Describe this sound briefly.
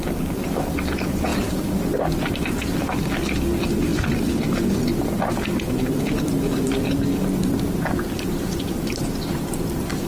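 Close-miked chewing and soft wet mouth sounds of a person eating hamburger steak in demiglace gravy, with many small clicks.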